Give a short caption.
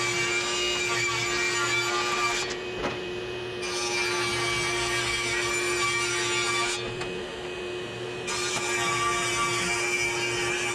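Table saw ripping a wooden fence picket into thin strips.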